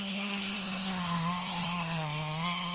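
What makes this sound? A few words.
chainsaw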